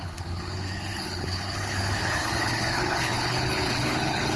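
Land Rover Defender 90's engine running at low revs as it crawls over a rutted forest track, with a steady low hum that grows a little louder about halfway through.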